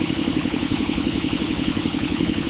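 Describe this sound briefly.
Large cast-iron vertical band saw running steadily while a thick timber beam is fed through it.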